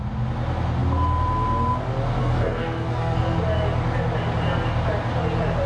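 Fire tower ladder truck's engine idling steadily, with a steady one-second beep about a second in and indistinct voices over it.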